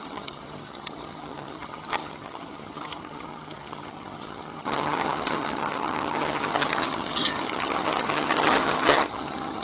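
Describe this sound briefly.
E-bike tyres rolling and crunching over a gravel road, with a few sharp pings of loose stones.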